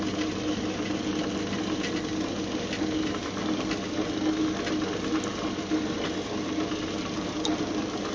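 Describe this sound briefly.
Fensa turbine washing machine running a wash: a steady motor hum with the turbine churning the soapy water in the tub.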